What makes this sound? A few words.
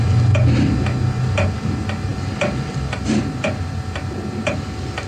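clock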